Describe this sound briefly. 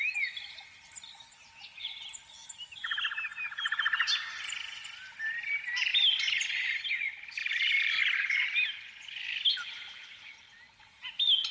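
A chorus of many small birds chirping and calling at once.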